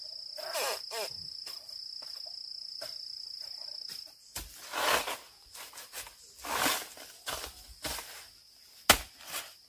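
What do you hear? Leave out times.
Footsteps and rustling on the ground.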